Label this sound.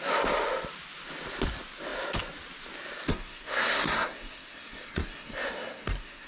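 breathing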